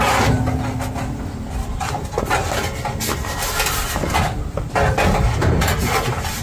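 Sheet-metal rain gutter sections being handled and fitted: a sharp clank right at the start that rings briefly, then scattered faint knocks and rattles.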